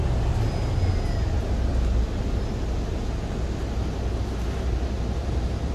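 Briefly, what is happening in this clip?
Steady low rumble of a city transit bus's engine and road noise inside the cabin while it drives.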